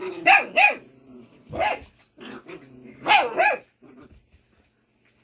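Six-week-old Pyredoodle (Great Pyrenees × poodle) puppies barking while play fighting: about five short puppy barks, coming in quick pairs and singles.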